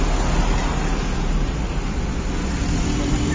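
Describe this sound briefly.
Steady low engine and road rumble heard from inside a vehicle cab moving through city traffic, with faint voices in the background.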